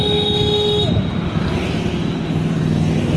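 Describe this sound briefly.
Dense road traffic noise heard from a moving two-wheeler in city traffic.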